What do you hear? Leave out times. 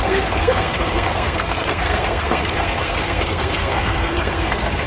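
Steady rushing of running water, with a low rumble beneath it.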